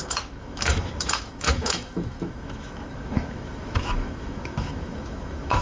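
Pull-chain switch of a Westinghouse Nova ceiling fan clicking as the chain is tugged: about six quick clicks in the first two seconds, then a few spaced ones and a sharp click near the end. The fan is not wired, so no motor runs.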